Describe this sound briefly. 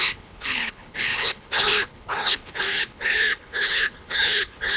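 Brown hare screaming in distress while held in a snare.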